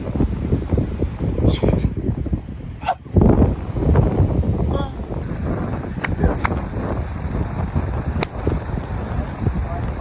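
Wind buffeting a phone microphone, a steady low rumble throughout with faint indistinct voices. About eight seconds in comes a single sharp click: a driver striking a golf ball off the tee.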